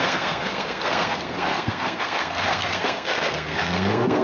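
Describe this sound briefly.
Beef cows mooing at feeding time.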